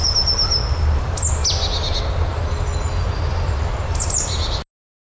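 Songbirds calling in a forest: a quick trill of repeated high notes near the start, then a few short high calls, over a steady low rumble. The sound cuts off abruptly about four and a half seconds in.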